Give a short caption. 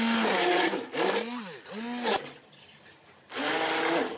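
Electric hand blender running in five short bursts, each rising in pitch and dropping away, as it whisks yogurt, water and gram flour into a thin lassi.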